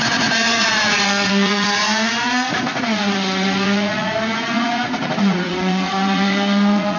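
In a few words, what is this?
car engine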